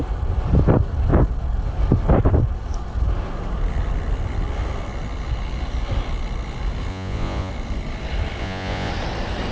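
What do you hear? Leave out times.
Wind rushing over the microphone and road noise from a road bike on the move: a steady low rumble with many short, sharp knocks.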